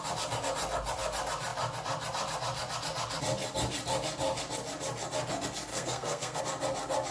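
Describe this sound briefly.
Fast back-and-forth filing and sanding of a steel pipe wrench part by hand, a continuous rasping scrape made of rapid short strokes. The tone shifts abruptly a few times as the tool or the stroke changes, moving from a file to sandpaper.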